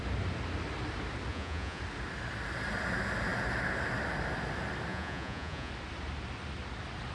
Nauener Platz in Berlin was recently remodeled and reconstructed by urban planners and acousticians in order to improve its ambiance – with special regard to its sonic properties. One of the outcomes of this project are several “ear benches” with integrated speakers to listen to ocean surf or birdsong.